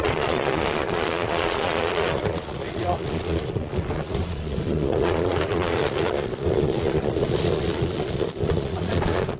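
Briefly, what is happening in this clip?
Strong wind buffeting the microphone.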